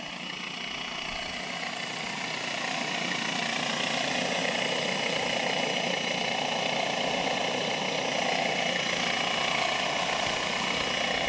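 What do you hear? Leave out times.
Electric T-Rex 500 RC helicopter with a four-blade main rotor, driven by a Scorpion brushless motor on a 6S battery, spooling up on the ground.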